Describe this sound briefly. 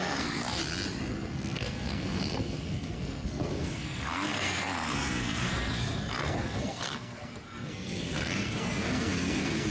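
Motocross bike engines revving hard, the pitch rising and falling again and again.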